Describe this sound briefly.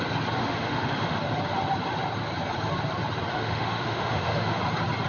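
John Deere combine harvester's engine and threshing machinery running steadily as it harvests paddy.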